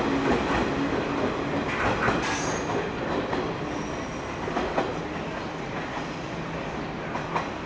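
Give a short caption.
JR East 115 series electric train pulling away.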